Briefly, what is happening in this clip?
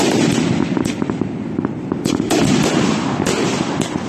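Ground-launched consumer fireworks going off continuously: many sharp pops and bangs, close together, over a constant rushing hiss.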